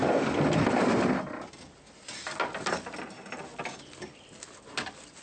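Pickup truck tailgate being lowered, a loud metallic clatter with knocks over the first second and a half. Then lighter scrapes and ticks as fence brace wire is pulled off a coil in the truck bed.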